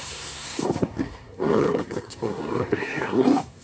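A rubber balloon being blown up by mouth: several rough puffs of breath forced into it, with a short squeak about three seconds in.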